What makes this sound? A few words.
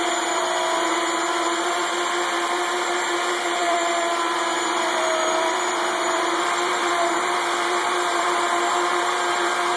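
router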